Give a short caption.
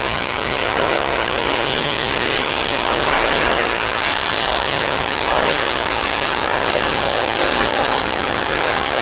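Airbus A320neo's twin turbofan engines at takeoff thrust, a steady jet rush with a faint high whine.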